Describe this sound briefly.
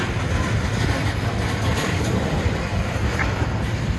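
Norfolk Southern freight train rolling past at a grade crossing: a steady rumble of railcar wheels on the rails, with clickety-clack over the joints.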